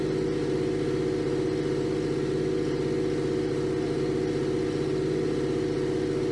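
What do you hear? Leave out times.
A steady low hum made of a few held tones, unchanging in level or pitch.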